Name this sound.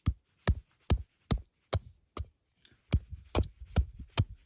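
knocking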